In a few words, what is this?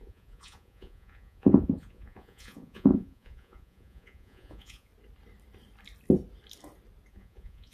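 chewing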